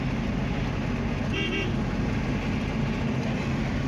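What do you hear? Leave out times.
A car driving along, heard from inside the cabin: a steady engine and road rumble.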